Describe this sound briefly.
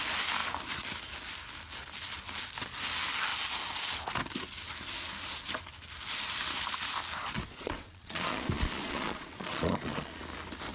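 Soap-soaked sponges squeezed and kneaded by hand in thick suds.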